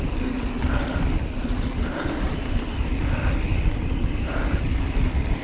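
Wind noise on a GoPro and a low rumble of a Giant Trance mountain bike's tyres rolling fast over a dirt trail. A faint sound repeats about once a second.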